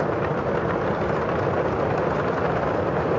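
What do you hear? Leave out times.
Steady city street noise, mostly the even rush of traffic, with no distinct horns, voices or knocks standing out.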